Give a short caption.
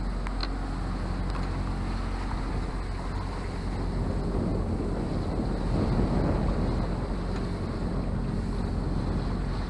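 Wind buffeting the microphone and sea water rushing past the hull of a yacht under way, over a steady low drone.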